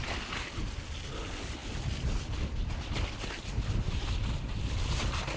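Wind buffeting the microphone of a mountain bike on the move, with a low rumble that grows louder about one and a half seconds in, and scattered clicks and rattles from the hardtail bike and its tyres on the rough dirt trail.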